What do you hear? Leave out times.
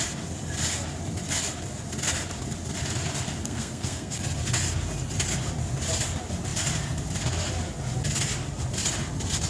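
Hands crushing and crumbling molded cylinders of fine packed sand.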